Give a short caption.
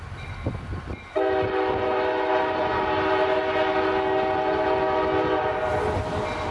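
Norfolk Southern diesel locomotive approaching and passing close, sounding its multi-chime air horn in four blasts: long, long, short.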